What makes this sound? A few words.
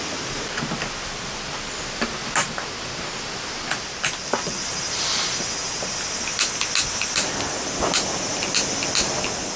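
gas stove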